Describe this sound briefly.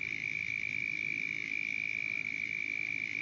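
A dense night chorus of frogs calling: a steady, unbroken high trill over lower, busier croaking.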